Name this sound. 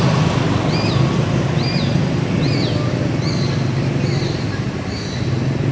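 vehicle engine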